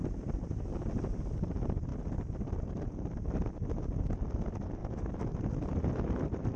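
Strong wind buffeting the microphone in uneven gusts, with waves washing over the reef edge underneath.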